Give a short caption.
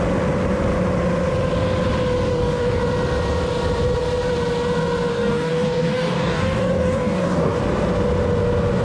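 A 7-inch long-range FPV quadcopter's motors and propellers whining steadily in flight, heard from the onboard camera, the pitch wavering slightly as the throttle shifts. A few brief swells of rushing hiss come and go.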